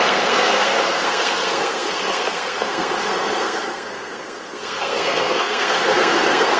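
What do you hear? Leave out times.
Small sea waves breaking and washing up a beach.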